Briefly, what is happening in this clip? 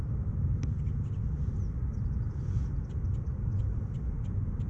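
Steady low outdoor rumble with no speech, with faint light ticks scattered through it.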